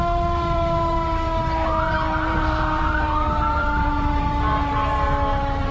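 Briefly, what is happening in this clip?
Emergency vehicle siren sounding throughout.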